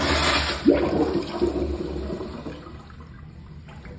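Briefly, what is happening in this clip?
Kohler Freshman urinal flushed through its chrome flush valve.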